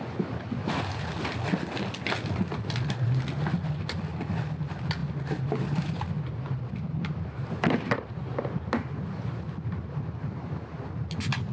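Objects being handled at a cooler and camp table: scattered clicks and knocks, with sharp ones about seven and a half seconds in and near the end. Under them runs a steady low rumble of wind on the microphone.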